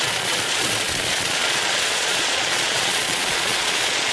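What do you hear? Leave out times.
Hard rain drumming steadily on a car's roof and windshield, heard from inside the cabin, with the car's engine humming low underneath.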